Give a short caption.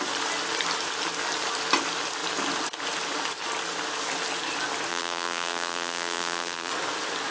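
Potato pieces frying in hot oil in a kadai, a steady sizzle.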